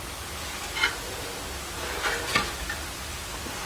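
A few faint clicks and ticks from a hand working the altitude clutch knob and tube of a small tabletop reflecting telescope, one about a second in and a small cluster around two and a half seconds, over quiet room tone.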